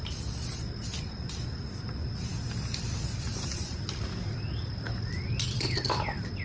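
Short hissing bursts from an aerosol spray-paint can, over a steady high insect drone. Near the end, a bird gives several quick falling chirps.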